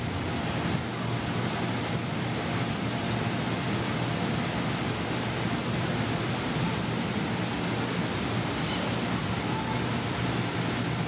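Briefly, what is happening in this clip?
Steady loud rushing noise with a low hum underneath, the sound of the electric air blowers that keep the inflatable bounce structures inflated.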